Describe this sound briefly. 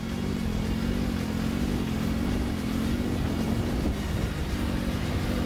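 Massey Ferguson MF5610 tractor's diesel engine running as it drives through deep snow. Its pitch wavers slightly.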